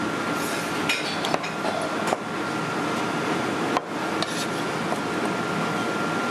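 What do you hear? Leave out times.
Steady loud roar of commercial kitchen equipment with a thin, steady high whine, broken by a few light knocks and clinks from tofu being cut with a cleaver on a wooden board and set on a plate.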